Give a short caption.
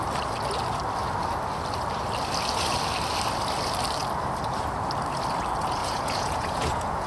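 Water trickling and splashing off a wet carp sling as it is lifted out of the lake margin and shaken out.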